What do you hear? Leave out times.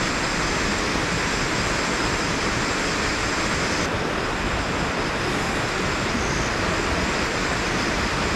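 A river flowing, a steady, even rush of water, with a faint high pulsing tone above it and a couple of tiny clicks.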